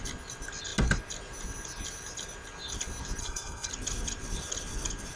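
A single sharp keystroke about a second in, the Enter key pressed on a computer keyboard, then a low hiss with faint scattered ticks.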